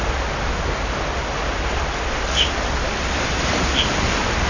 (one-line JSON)
{"title": "天福村, Hsiao Liouciou Island - Birds and waves", "date": "2014-11-01 13:22:00", "description": "On the coast, Birds singing, Sound of the waves\nZoom H6 XY", "latitude": "22.33", "longitude": "120.36", "altitude": "23", "timezone": "Asia/Taipei"}